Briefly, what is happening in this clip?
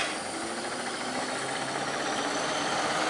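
Natural-gas garbage truck with an automated side-loader body idling steadily, with a few sharp metallic clunks from the truck's body and equipment.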